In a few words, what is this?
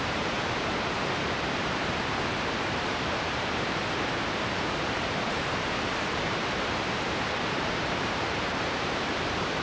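tape hiss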